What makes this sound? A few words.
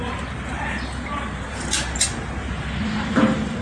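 goat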